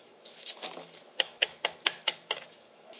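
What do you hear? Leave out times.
Mallet knocking a new urethane bushing into the mounting ear of a Nissan 350Z rear differential housing.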